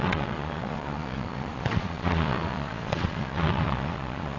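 Aerial fireworks shells bursting: about five sharp bangs over a continuous low rumble.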